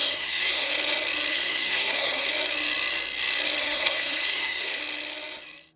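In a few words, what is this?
lathe hollowing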